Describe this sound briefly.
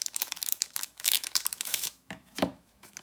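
Clear plastic wrapper of a sports-card pack crinkling and rustling as it is opened.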